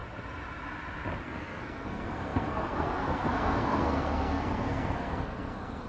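A vehicle passing by out of sight, its noise swelling to a peak about three and a half seconds in and then fading away.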